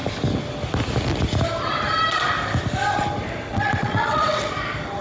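A silicone spatula stirring a stiff, floury cake-donut dough in a plastic mixing bowl, knocking and scraping against the bowl in irregular taps. Faint voices in the background.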